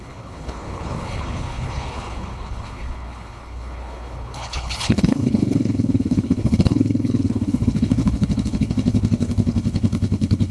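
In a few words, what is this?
motorcycle engine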